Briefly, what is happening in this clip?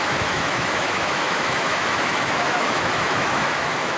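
Heavy monsoon rain with wind: a loud, dense, steady hiss of a downpour.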